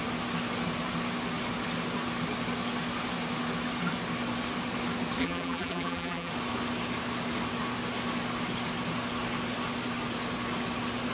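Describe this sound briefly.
Aquarium water pump running: a steady rush of water over a constant hum.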